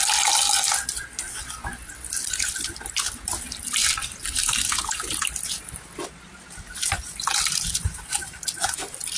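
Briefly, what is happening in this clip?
Hands squeezing wet grated coconut, squelching.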